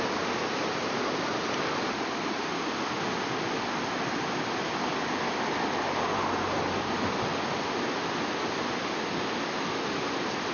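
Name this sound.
river rapids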